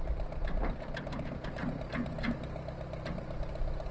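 An engine idling steadily with a fast, even ticking rhythm.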